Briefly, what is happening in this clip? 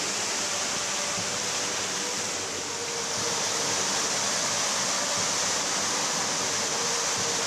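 The River Tees in spate, churning through white-water rapids with a steady rushing of water.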